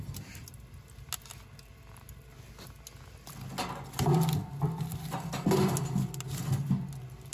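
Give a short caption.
Handling noises at a wood stove: scattered knocks and clunks with light rustling between them, about seven louder knocks spread through.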